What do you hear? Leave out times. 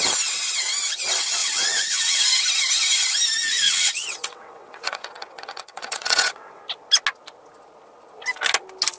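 Small handheld high-speed rotary tool cutting through the steel braces of a 1955 Chevy truck radiator core support: a high-pitched grinding whine that rises and sags in pitch as the wheel bites the metal.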